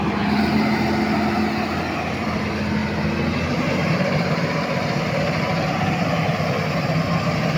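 Power Plus PP938T-V wheel loader's diesel engine running steadily as the machine drives across the graded ground, its note dropping slightly about three seconds in.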